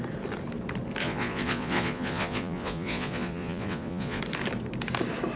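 Crinkly snack pouch of peanut butter cups being pulled and crumpled by hands trying to get it open, a rapid, uneven run of sharp crackles. The bag is resisting: its cut was not made low enough to open it.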